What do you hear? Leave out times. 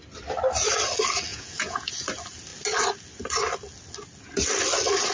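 Metal spatula scraping and stirring a thick masala curry in an aluminium kadai, with the masala sizzling as it fries.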